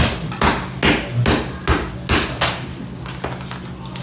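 A hand smacking slime on a countertop: a quick run of about seven sharp slaps, roughly two and a half a second, that stops a little over halfway through.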